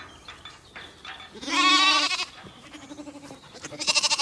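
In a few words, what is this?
lamb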